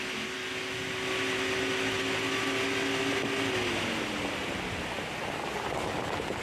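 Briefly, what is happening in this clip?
Ford Transit's twin-turbo V6 EcoBoost engine running at a steady pitch as the van crawls over a rocky trail.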